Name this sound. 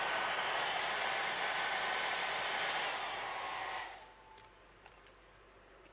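hair dryer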